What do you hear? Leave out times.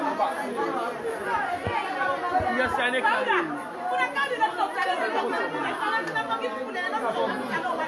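Crowd chatter: many people talking at once in a crowded room, a steady babble of overlapping voices.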